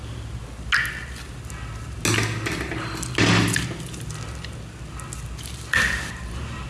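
Squishy stress ball squeezed open, its green glitter goo plopping out onto slime. There are four short wet squelches and pops over a quiet background.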